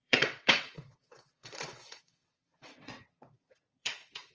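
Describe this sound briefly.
Irregular knocks, taps and scrapes from unpacking a box of Upper Deck The Cup hockey cards: the cardboard outer box is handled and opened, and the metal tin inside is set down on a glass counter and its lid opened.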